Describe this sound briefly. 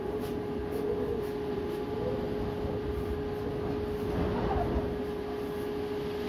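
Strong storm wind blowing and gusting, with a steady droning hum of constant pitch underneath.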